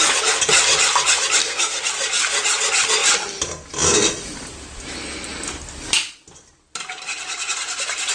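Wire whisk beating a thick cream sauce in a saucepan, rapid scraping strokes against the pan, whisking in egg yolks off the heat. The whisking goes quieter in the middle, with a sharp click about five and a half seconds in and a short gap before it picks up again.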